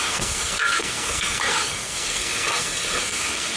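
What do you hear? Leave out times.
Pork leg pieces sizzling in a hot aluminium pot as a metal ladle stirs them, with scattered sharp clinks and scrapes of the ladle against the pot.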